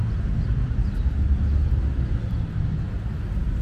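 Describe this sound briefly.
Outdoor city ambience: a steady low rumble with a few faint, brief high chirps over it.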